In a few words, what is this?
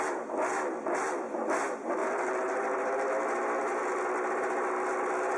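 motorcycle engine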